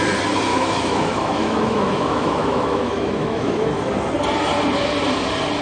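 Steady hum and hiss of a café's room noise, with no distinct events.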